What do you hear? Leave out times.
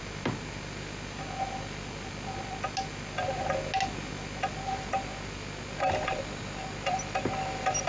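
DjuiinoStar low-temperature Stirling engine's metal linkage and flywheel ticking and ringing lightly.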